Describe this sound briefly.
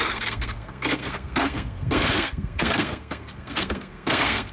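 Snow shovel blade scraping across a hard surface as it pushes snow, in several long strokes with short pauses between them.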